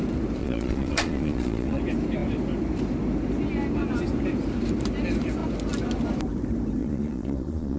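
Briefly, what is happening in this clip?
Steady low cabin noise of an Airbus A330-300 airliner in flight: engine and airflow noise heard from inside the passenger cabin.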